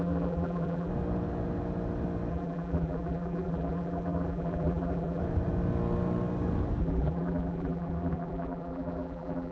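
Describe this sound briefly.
Aprilia Tuono 660's parallel-twin engine running under way.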